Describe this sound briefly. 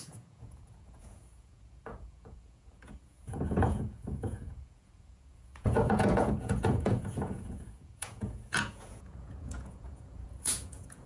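A few sharp clicks of lever-type wire connectors snapping shut, with rustling and light knocks as wires and a small circuit board are handled in between.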